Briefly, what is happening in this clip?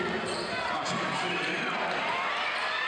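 Basketball being dribbled on a hardwood gym floor, with sneakers squeaking and players' and spectators' voices in the hall.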